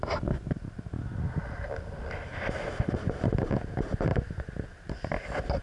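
Handling noise from a handheld camera being carried: many irregular knocks and clicks over a constant low rumble.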